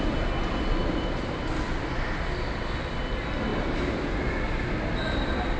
ChiayiStation, THSR - Station hall
in the Station hall, Sony PCM D50 + Soundman OKM II
Taibao City, Chiayi County, Taiwan, 26 July, ~20:00